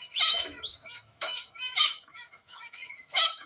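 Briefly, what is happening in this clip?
Cockatiels chirping: many short, high calls in quick runs, with brief lulls.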